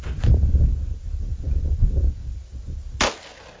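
A single gunshot from a small FP-45 Liberator pistol, a short sharp crack about three seconds in, over a low wind rumble on the microphone.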